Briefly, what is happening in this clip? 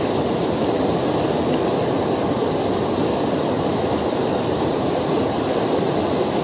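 Steady rushing of flowing river water, an even noise with no breaks or separate sounds.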